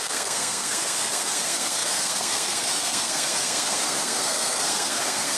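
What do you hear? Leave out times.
Sea surf breaking and washing up a flat sandy beach.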